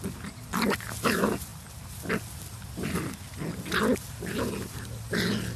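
Puppies growling in short bursts, about a dozen, as they wrestle in play.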